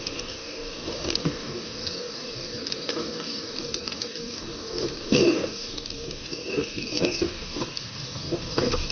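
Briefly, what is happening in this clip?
Underwater sound picked up by an action camera in its waterproof housing.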